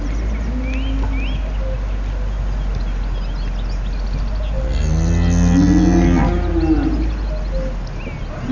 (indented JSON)
{
  "title": "Les Bondons, France - Hungry cows",
  "date": "2016-04-29 07:30:00",
  "description": "Near a farm, the cows are hungry. They call the farmer loudly !",
  "latitude": "44.37",
  "longitude": "3.60",
  "altitude": "808",
  "timezone": "Europe/Paris"
}